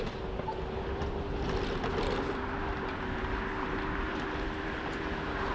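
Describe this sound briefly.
Scooter riding along with a steady motor whine and wind rumbling on the microphone.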